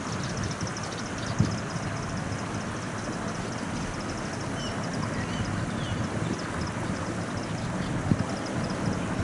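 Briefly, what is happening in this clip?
Steady rushing outdoor background noise.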